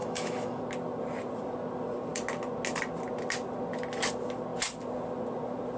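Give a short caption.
Taurus PT92 9 mm pistol being handled.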